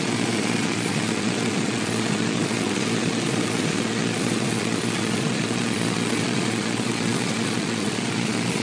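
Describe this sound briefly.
Light aircraft's engine and propeller droning steadily in the cockpit, with a constant low hum and rushing noise throughout.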